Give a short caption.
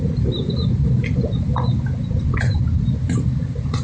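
Outdoor riverbank ambience.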